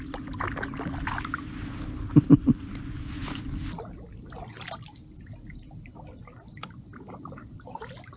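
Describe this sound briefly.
Water splashing and dripping around kayaks, with small drips and splashes from paddle blades.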